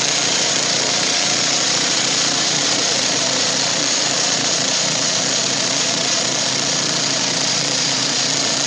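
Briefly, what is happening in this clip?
Craftsman riding lawn mower's engine running steadily, loud and close, as the mower drives through water.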